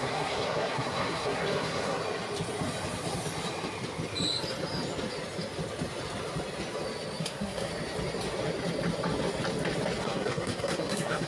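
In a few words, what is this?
train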